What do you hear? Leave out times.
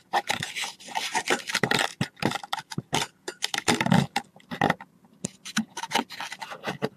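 A kitten rubbing and pawing against the camera right at its microphone.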